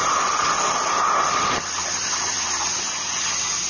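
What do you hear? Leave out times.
Hypertherm Powermax85 plasma torch on a CNC table, a steady hiss of air and arc cutting 10-gauge steel at 45 amps with FineCut consumables.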